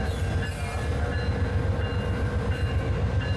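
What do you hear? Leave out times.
Amtrak passenger train with a GE P42DC Genesis diesel locomotive rolling past: a steady heavy rumble of engine and wheels.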